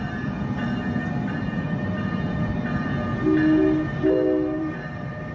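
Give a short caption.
ALP-46 electric locomotive and its train rolling past at close range: a steady rumble of wheels with a constant electric whine.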